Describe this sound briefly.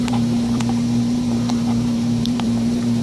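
Maltese mother dog panting close to the microphone over a steady low hum, with a few soft clicks.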